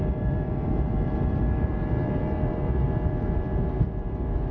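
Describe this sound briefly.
Airbus A320's turbofan engines spooling up to takeoff thrust during the takeoff roll, heard from inside the cabin.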